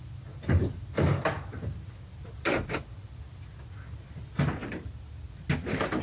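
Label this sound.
car door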